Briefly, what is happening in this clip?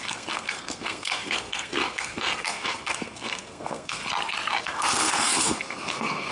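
A man eating rice, beef and crunchy bean sprouts from a stainless-steel bowl held to his mouth: noisy slurping bursts as he shovels food in with wooden chopsticks, with chewing and crunching and short clicks of the chopsticks against the bowl between them.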